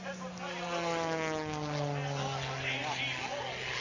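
An aircraft flying past, its engine tone sliding steadily down in pitch as it goes by.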